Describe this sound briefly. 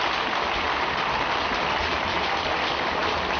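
Arena crowd applauding steadily, a dense, continuous clatter of many hands clapping.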